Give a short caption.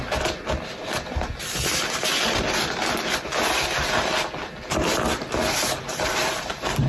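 Sheet of blue sterilization wrap being folded by hand around a bowl, crinkling and rustling steadily with irregular crackles. A few soft knocks are heard throughout as hands press the bundle against the counter.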